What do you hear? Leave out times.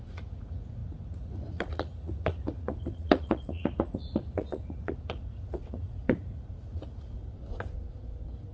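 Tap shoes striking a thin board laid on the ground.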